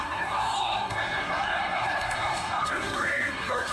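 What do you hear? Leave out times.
Spectators' and coaches' voices calling out in a reverberant gymnasium during a wrestling bout, over low thuds.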